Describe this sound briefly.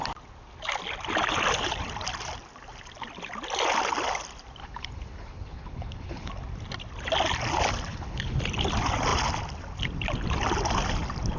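Kayak hull pushing through floating broken-up spring lake ice: a steady crackling hiss of ice fragments against the hull.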